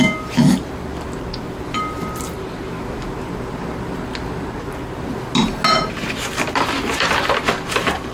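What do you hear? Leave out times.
Kitchen handling sounds.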